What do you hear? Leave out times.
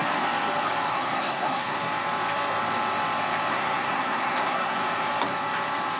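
Metal ladle stirring curry in a wok over a gas burner, knocking against the pan now and then in single sharp clicks, over a steady kitchen hum.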